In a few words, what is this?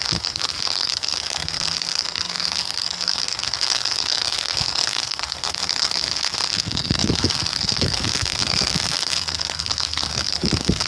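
rain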